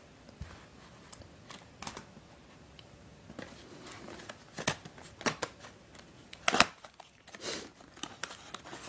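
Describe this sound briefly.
Small cardboard puzzle box being handled and opened by hand, with a paper leaflet pulled out: scattered scrapes, taps and paper rustling.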